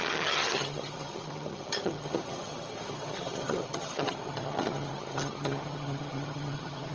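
Cardboard box rustling and scraping close by for about a second near the start, then scattered light clicks and knocks as a new A/C condenser is drawn out of its box and set into the car's front end. A faint low hum comes in about halfway through.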